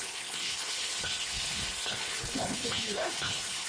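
Diced meat sizzling in a hot steel wok, with a metal spatula scraping and clacking against the wok about five times as it is stirred.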